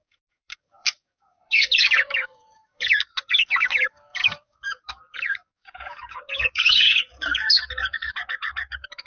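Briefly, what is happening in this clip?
A flock of budgerigars chattering with quick chirps and squawks.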